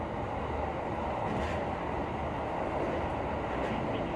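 Tokyo Metro Ginza Line subway train running between stations in the tunnel: a steady, loud rumble of wheels on rails and running gear, heard from on board.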